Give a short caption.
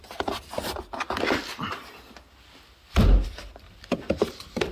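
Plastic interior door trim on a 2013 Kia Optima clicking and knocking as it is hooked into place by hand.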